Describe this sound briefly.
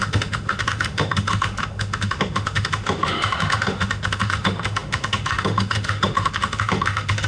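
Fast typing on a computer keyboard.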